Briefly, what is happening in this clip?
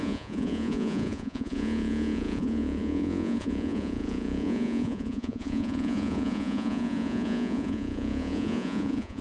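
Enduro dirt bike engine revving up and down continuously while climbing a steep, loose rocky hill at low speed, with a few brief knocks along the way.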